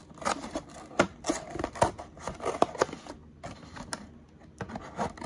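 Glued top flap of a cardboard card box being pried and peeled open by hand: irregular scraping, rubbing and sharp little ticks of the cardboard, with a short pause a little past halfway.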